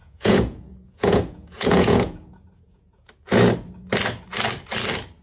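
Ryobi cordless driver run in seven short bursts, in two groups, as it drives screws into new lumber.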